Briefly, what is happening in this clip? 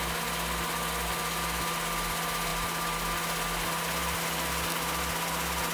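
John Deere W550 combine harvester running steadily while harvesting: the engine and threshing machinery make a loud, even mechanical noise with a steady hum.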